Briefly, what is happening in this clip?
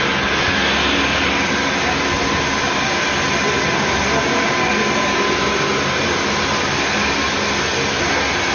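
Steady rushing, whirring noise with a faint high steady whine, unchanging throughout.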